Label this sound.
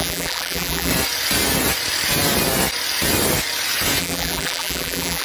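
angle grinder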